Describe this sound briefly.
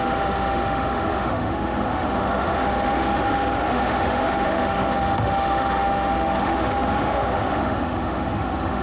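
Cummins Onan 5500 RV generator running at a steady speed, its newly replaced fuel pump fitted to cure the fault code 36 shutdowns.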